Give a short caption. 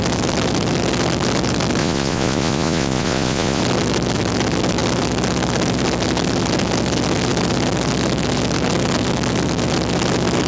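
Vintage open-cockpit biplane in flight: its radial engine and propeller running at a steady cruise, with heavy wind rush over the open cockpit and the microphone.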